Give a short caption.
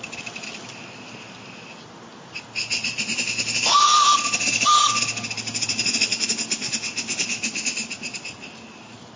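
Coal-fired live-steam garden-scale light railway locomotive by Reppingen running around the track.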